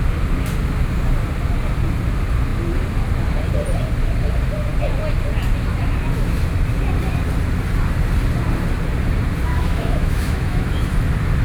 In the park, Children and the elderly, Environmental sounds, Traffic Sound
Please turn up the volume a little
Binaural recordings, Sony PCM D100 + Soundman OKM II
Taipei City, Taiwan, February 2014